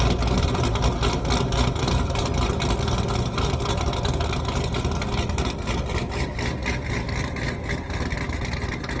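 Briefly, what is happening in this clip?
Pontiac GTO V8 engine running with a rapid, even pulsing exhaust note.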